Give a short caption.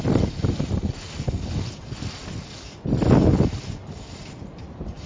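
Chain hoist being worked to lift a RAM missile round: the chain runs through the hoist with ratchet clicks and clanks. The sound comes in irregular bursts separated by quieter stretches.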